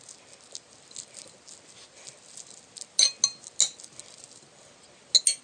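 Metal chopsticks tossing shredded imitation crab in a mayonnaise dressing on a ceramic plate. Faint soft mixing ticks come first, then sharp clinks of metal striking the plate: three close together about three seconds in, and a quick cluster near the end.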